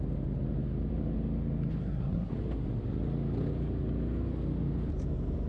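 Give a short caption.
Polaris RZR side-by-side's engine running under way, its pitch rising and falling as the throttle opens and closes.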